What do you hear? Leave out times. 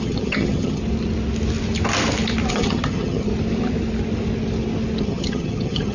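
Crunchy spicy crackers being bitten and chewed, with a few sharp crunches.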